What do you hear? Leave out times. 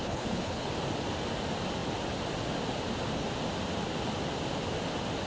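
Steady rush of a fast, shallow river running over rocks.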